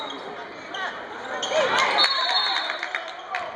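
Indoor basketball game: ball bouncing and knocks on the court, with shouts from the stands echoing in the gym. A referee's whistle sounds once, a short high blast just after two seconds in.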